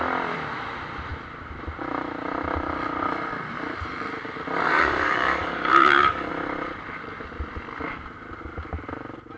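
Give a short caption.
Motocross bike engine heard from the onboard camera, revving up and falling off again and again as the bike is ridden around a dirt track. There are a few sharp knocks along the way.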